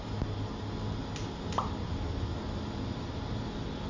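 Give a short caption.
Electric welding arc running steadily on sheet steel: a continuous hiss over a low hum, with a few faint clicks.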